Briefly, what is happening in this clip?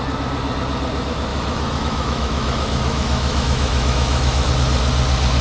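Diesel locomotive engine running with a steady low hum, growing louder as it draws closer at slow speed.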